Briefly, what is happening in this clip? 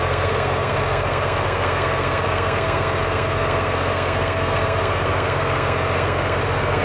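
Boat engine running steadily, heard on board the moving boat: a constant low hum that does not change.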